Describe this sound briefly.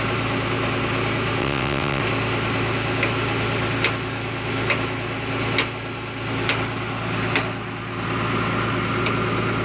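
Heavy diesel engines of an asphalt paver and a dump truck running steadily as the truck tips its asphalt into the paver's hopper.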